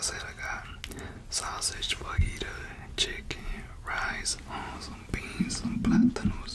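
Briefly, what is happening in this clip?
A man whispering close to a microphone in stretches.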